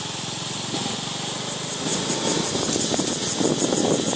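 A small engine running steadily, getting louder and rattlier after about two seconds, with a fast, regular high-pitched pulsing over it.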